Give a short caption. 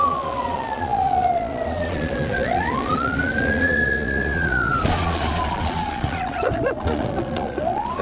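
A siren wailing.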